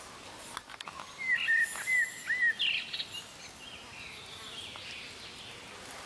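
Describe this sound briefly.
Birds chirping.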